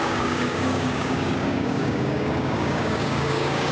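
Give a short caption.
Several V8 dirt-track stock cars racing together, their engines running loud and continuous. The pitch rises and falls as the drivers lift and accelerate through the turns.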